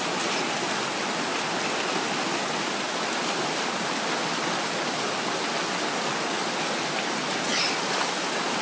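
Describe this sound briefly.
Creek water rushing steadily over rocks.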